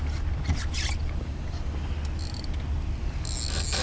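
Spinning reel being cranked, its gears and line making a light mechanical whirr as a hooked flounder is reeled to the boat, over a steady low rumble.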